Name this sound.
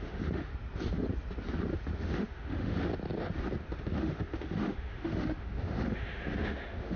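footsteps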